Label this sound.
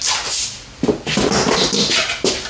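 power drill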